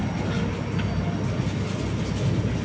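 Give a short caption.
Small plastic wheels of a wheeled shopping basket rolling over a tiled floor: a continuous, uneven rumble.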